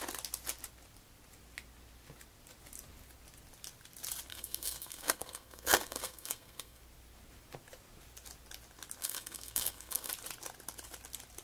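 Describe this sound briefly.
Foil wrappers of 2023 Topps baseball card packs being torn open and crinkled by hand, in irregular bursts of crackling.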